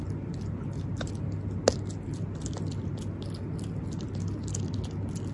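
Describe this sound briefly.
Italian greyhound puppy chewing and gnawing a dog dental chew held in the fingers: irregular small crunching clicks of teeth on the chew.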